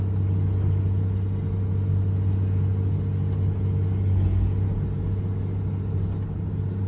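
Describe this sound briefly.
John Deere 200LC (Hitachi EX200) excavator's diesel engine running steadily under hydraulic load as the bucket digs into soft soil.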